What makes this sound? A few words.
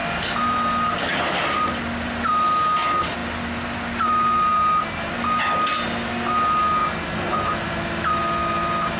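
excavator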